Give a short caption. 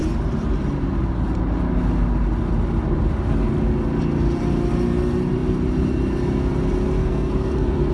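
Car engine under hard driving at track speed, heard from inside the cabin over heavy wind and road noise; its pitch falls and climbs several times as the revs change.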